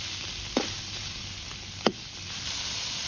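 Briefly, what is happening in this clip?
Eel pieces and spice paste sizzling hard in a large steel wok.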